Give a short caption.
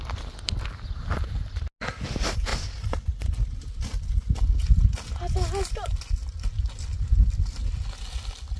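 Footsteps on a stony dirt track and hillside, with plastic bags rustling and a low rumble of wind on the microphone.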